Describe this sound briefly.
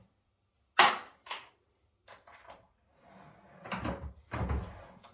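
Hand-lever turret reloading press cycling brass cartridge cases through its dies.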